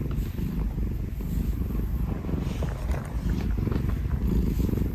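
Black-and-white cat purring steadily while its belly is stroked: a faint, low, continuous rumble, a little louder near the end.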